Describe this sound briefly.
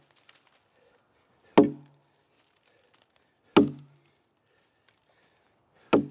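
Double-bit axe chopping into a fat-lighter pine knot in a log, swung with its grub bit.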